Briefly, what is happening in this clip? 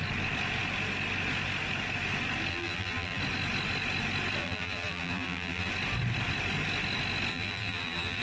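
Benchtop laboratory vortex mixer running steadily, shaking a test tube held down on its cup to mix the contents.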